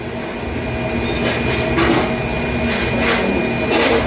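Plastic spatula scraping lightly on a glass slab, a few soft strokes, as it mixes powder and gel into a cement-like paste, over a steady machine hum.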